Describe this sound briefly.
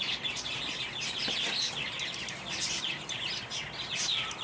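A dense chorus of small birds chirping continuously, with a few faint clicks.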